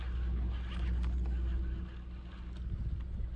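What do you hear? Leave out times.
Sportfishing boat's engine running steadily, a low drone under the deck.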